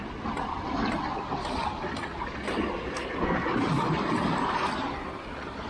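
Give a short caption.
Water lapping and washing against rocks.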